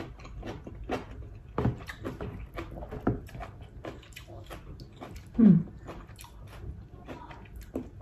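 A person chewing a mouthful of noodle soup, with many soft clicks and smacks, and a brief hum about five and a half seconds in.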